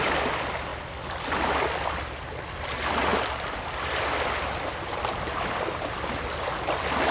沙港村, Huxi Township - Tide and Wave
At the beach, Sound of the waves
Zoom H2n MS+XY
Penghu County, Huxi Township, 22 October 2014, ~08:00